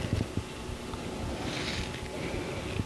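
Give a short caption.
Onion seeds being sprinkled by hand onto moist potting soil in a plastic tray: a faint rustle of fingers rubbing seeds apart, with a few soft ticks.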